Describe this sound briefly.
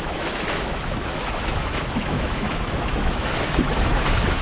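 Wind buffeting the microphone over the rush and splash of water along the hull of a small sailing dinghy under way.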